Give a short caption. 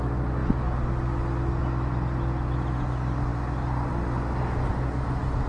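Diesel engine of a Demag/Terex AC 200-1 mobile telescopic crane running steadily under load while lifting and swinging a suspended jetty section of about 9 tonnes.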